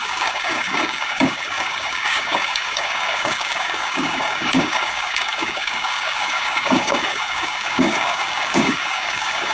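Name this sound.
spatula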